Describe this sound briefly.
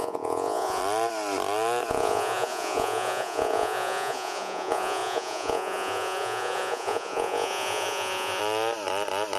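Large two-stroke chainsaw of the Stihl 070 type ripping lengthwise through a big log.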